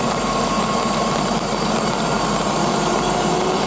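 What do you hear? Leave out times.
An engine idling steadily, a low even hum that doesn't change.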